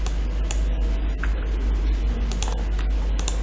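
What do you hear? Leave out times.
Computer keyboard keys and mouse buttons clicking, irregular separate clicks over a steady low electrical hum.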